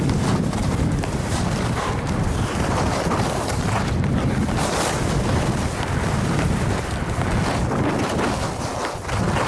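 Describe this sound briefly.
Wind rushing and buffeting on an action camera's microphone during a fast ski descent, mixed with the hiss of skis running over packed snow.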